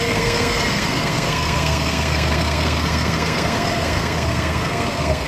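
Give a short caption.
JCB 3DX backhoe loader's diesel engine running steadily as the machine works.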